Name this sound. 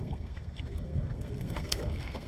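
river water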